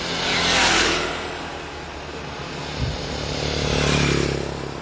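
Road traffic passing close by: one vehicle whooshes past about a second in, then a motor vehicle's engine swells and fades as it goes by near the end, with a single thump just before it.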